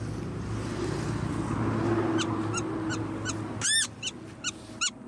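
Young woodpecker giving a quick series of short, harsh arching calls, about three a second, loudest around three and a half seconds in, while held in the hand. Before the calls start, handling noise runs over a low steady hum.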